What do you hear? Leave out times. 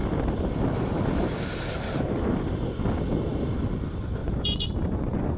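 Motorcycle riding along at a steady speed: the engine runs under a constant rush of wind on the microphone.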